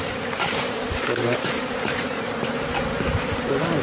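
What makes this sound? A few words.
bees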